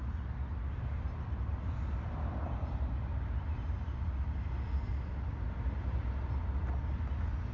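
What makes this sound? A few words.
diesel locomotive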